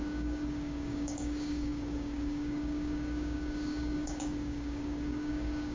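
Two faint double clicks, about three seconds apart, over a steady low hum.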